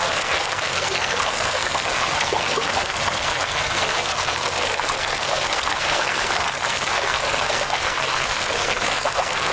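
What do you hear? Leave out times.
Steady, even rushing noise like flowing stream water, without any change or separate events.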